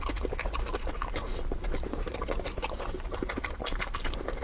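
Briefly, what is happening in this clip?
A person eating: biting and chewing cherry tomatoes and soft filled buns, with many short wet clicks and smacks all through. A low steady hum lies underneath.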